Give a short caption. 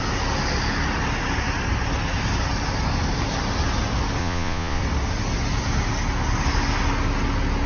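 2020 Hyundai Santa Fe's four-cylinder engine idling, heard from behind the car at the exhaust.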